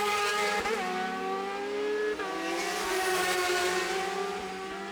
bob smith spring cup ... `600cc heat 2 race ... dpa 4060s to MixPre3 ...
Scarborough, UK